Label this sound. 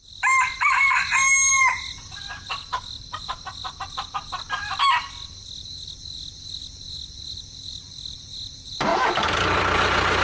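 rooster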